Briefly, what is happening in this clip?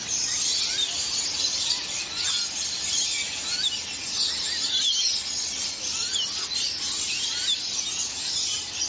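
A busy chorus of birds chirping and twittering in quick, high calls.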